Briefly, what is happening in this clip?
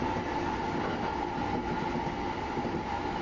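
Inside a JR Sobu Line Rapid commuter train running at speed between stations: a steady rumble of wheels on rail, with a steady whine running through it.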